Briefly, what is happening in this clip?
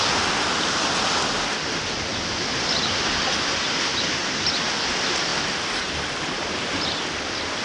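Steady rush of flowing water in a small canal, an even wash of noise throughout.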